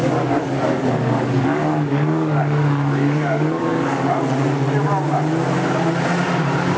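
Several Reliant Robin race car engines running together at varying revs as the cars race round the oval. Their pitches rise and fall and overlap continuously.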